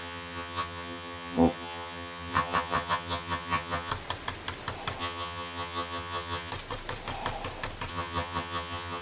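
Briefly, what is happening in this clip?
A paintbrush dabbing on heavy watercolour paper to stipple leaves.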